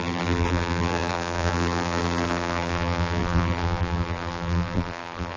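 Wind buffeting the phone's microphone in uneven low gusts over a steady hiss of street ambience, easing off near the end.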